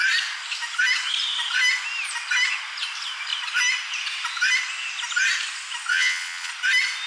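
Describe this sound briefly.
Helmeted guinea fowl calling.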